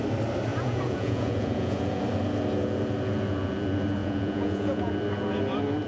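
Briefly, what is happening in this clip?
A pack of dwarf race cars' motorcycle engines running together as the cars circle the dirt oval in formation, the pitches of the many engines rising and falling against one another.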